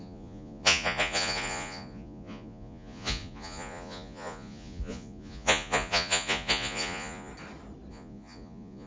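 A small acorn is thrown onto a wood-grain floor twice. Each time it clatters in a quick run of bounces as it rolls away, and the second run, about five and a half seconds in, is the louder.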